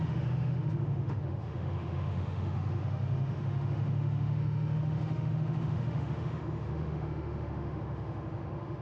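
Semi-truck's diesel engine running under load, heard from inside the cab as the truck pulls out onto the road: a steady low drone whose pitch dips and picks up again a couple of times, with road noise over it.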